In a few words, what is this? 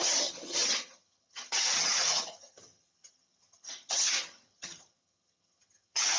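broom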